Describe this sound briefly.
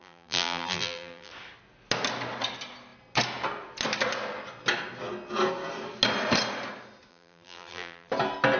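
Hammer striking steel angle iron clamped to a checker-plate step in a bench vise, beating its flange over the plate's edge, the steel ringing with each blow.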